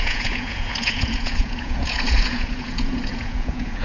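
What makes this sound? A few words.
fish splashing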